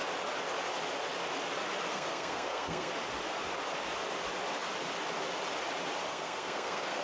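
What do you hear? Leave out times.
Steady rush of water in koi farm holding tanks, from the tanks' fast water flow and heavy aeration.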